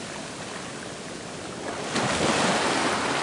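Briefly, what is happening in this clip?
Ocean surf breaking on the beach.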